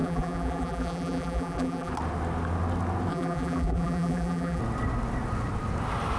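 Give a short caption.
Electric fatbike riding on a wet road: a steady motor hum under tyre and wind noise.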